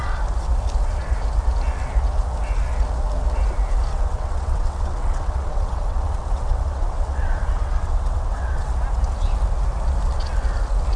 Tempelhofer Feld, Berlin, Deutschland - January afternoon ambience
at the poplars, afternoon in January, a few dun crows, dry leaves in the wind, Autobahn drone
(Sony PCM D50, DPA4060)